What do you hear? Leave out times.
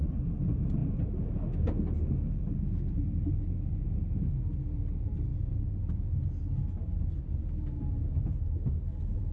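Tram running along the track, heard from inside the car: a steady low rumble of wheels on rails, with a few faint brief high whines and an occasional sharp click.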